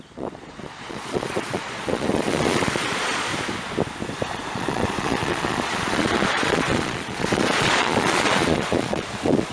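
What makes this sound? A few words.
ocean waves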